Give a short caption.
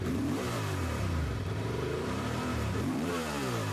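Honda XL750 Transalp's parallel-twin engine revved repeatedly at a standstill through its stock twin-outlet silencer. There are about five or six quick throttle blips, each rising in pitch and falling back toward idle.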